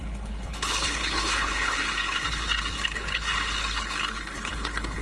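Water from an RV faucet pouring steadily into a sink, starting about a second in. The camper's fresh-water lines are being flushed of pink winterizing antifreeze.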